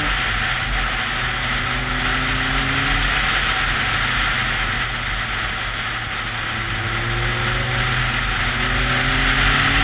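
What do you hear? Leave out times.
BMW K1300S inline-four engine pulling hard on a winding road, its pitch rising again and again as it accelerates, broken by several gear changes.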